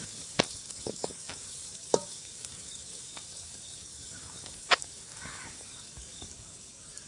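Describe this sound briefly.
Sliced onions sizzling in groundnut oil in an aluminium pan over a wood fire.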